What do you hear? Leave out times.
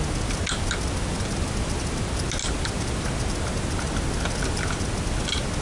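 Small metallic clicks and taps of a screwdriver working screws on a hard drive's metal mounting bracket, with the bracket handled between turns.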